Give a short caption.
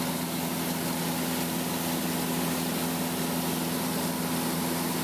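Light high-wing aircraft's engine and propeller droning steadily in level flight, heard from inside the cabin with a constant rush of air noise.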